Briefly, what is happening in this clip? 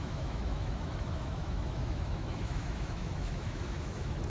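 Steady rumble and hiss of surf breaking on a rocky pebble beach, with wind rumbling on the microphone.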